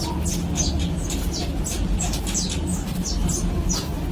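Rapid series of short, high chirps from a small animal, several a second, each sliding downward, over a steady low hum.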